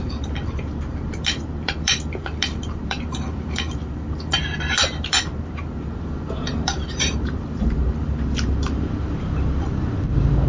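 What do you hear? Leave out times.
Cutlery clinking and scraping against a plate while eating, in scattered sharp clinks.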